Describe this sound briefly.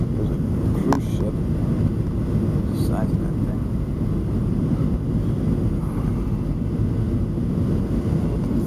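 Cabin noise of a Boeing 737 on final approach, heard from a window seat beside the wing: a steady low roar of engines and airflow with the flaps extended.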